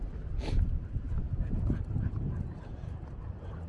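A dog's faint sounds over a low steady rumble, with one sharp click a little under a second in.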